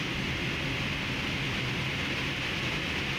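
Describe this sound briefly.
Steady flight-deck noise of a Boeing 777 in descending flight: an even rush of air with a low hum underneath, growing slowly louder.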